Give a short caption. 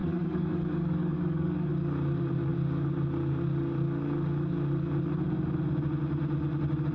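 TBS Discovery quadcopter's brushless motors and propellers running with a steady multi-tone buzz, heard close up from the camera on the frame.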